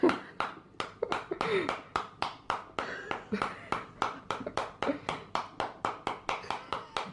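A metal spoon beating steadily on the skin of a halved pomegranate, about four strikes a second, knocking the seeds loose into the hand and onto the plate.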